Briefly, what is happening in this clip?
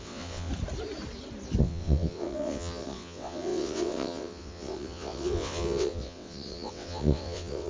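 Domestic pigeons cooing in low, wavering calls, with occasional low thumps.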